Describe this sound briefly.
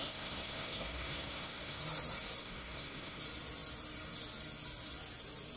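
Freight train of loaded coal gondola wagons rolling away on the rails: a steady rolling and hissing of steel wheels on track that slowly fades as the last cars recede.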